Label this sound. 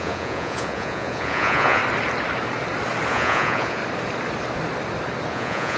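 ocean waves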